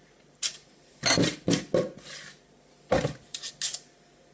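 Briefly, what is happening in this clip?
Spoon clinking and scraping against a mixing bowl as cake batter is scooped into cupcake cases, in several quick clusters of clinks with short pauses between.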